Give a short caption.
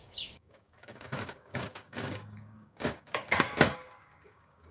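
A small bird chirping in quick, repeated short notes, over knocks and clinks of cucumbers and chili peppers being pushed into glass jars.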